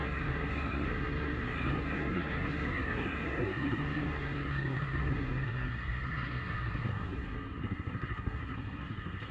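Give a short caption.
Honda CRF250 Rally's single-cylinder engine running as the bike rides a gravel forest track, with tyre and road noise.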